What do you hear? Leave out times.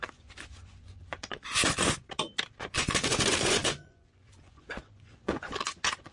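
Cordless impact wrench hammering bolts home in three bursts.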